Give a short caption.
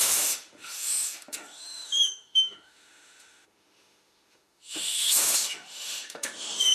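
Compressed air blasting from an air-line hose into a hydraulic ram used as a pneumatic piston: after faint clicks, two loud hissing bursts.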